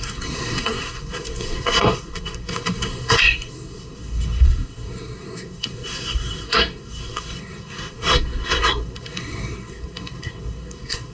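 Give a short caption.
Irregular metal clinks, knocks and scraping as a brake pedal is worked off its pivot shaft in a bench vise with a punch, freeing the old pivot bushing.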